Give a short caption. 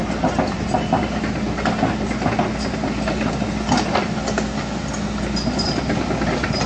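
Volvo crawler excavator travelling on its steel tracks over gravel: the diesel engine running steadily under the clanking and rattling of the track chains.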